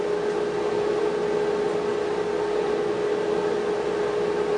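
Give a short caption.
Bandsaw running with a steady hum.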